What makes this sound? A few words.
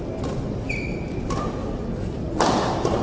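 badminton racket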